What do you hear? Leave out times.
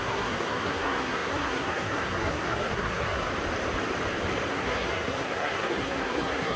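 River water rushing over rocks in a small cascade: a steady hiss of flowing water that grows gradually louder.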